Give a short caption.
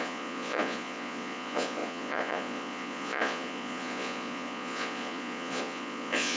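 Chef's knife chopping on a wooden cutting board.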